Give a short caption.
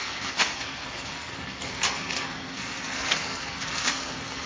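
Automatic flow-wrap pillow packaging machine running with a steady hum.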